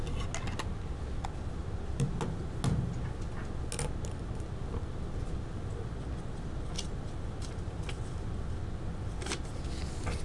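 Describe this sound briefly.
Classroom room noise while students work silently: scattered small clicks and taps over a steady low hum.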